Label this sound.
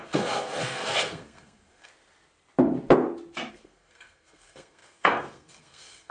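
hand saw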